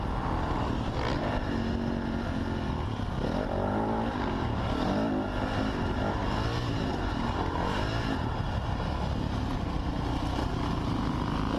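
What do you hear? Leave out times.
Motocross dirt bike engine heard from on board, revving up and falling back over and over as the rider accelerates, shifts and brakes around a dirt track.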